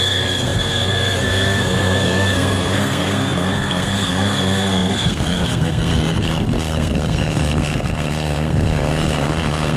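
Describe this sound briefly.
Small engine of a CY50 mini foldable cultivator (power tiller) running hard while its tines dig into soil.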